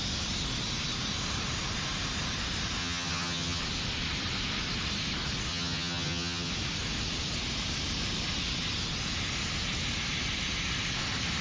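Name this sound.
sandblaster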